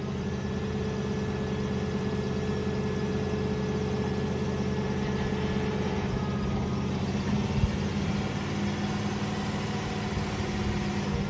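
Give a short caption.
Rollback wrecker's 454 big-block Chevrolet V8 running at a steady fast idle, the throttle propped up to set the idle high.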